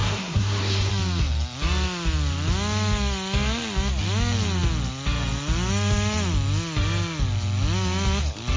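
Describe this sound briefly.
Echo two-stroke chainsaw at full throttle cutting the notch into a standing tree trunk; the engine pitch rises and falls over and over as the chain bites into the wood and frees up again.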